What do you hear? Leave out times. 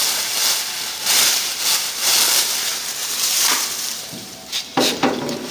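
Rear axle shaft of a van being worked by hand in the axle housing.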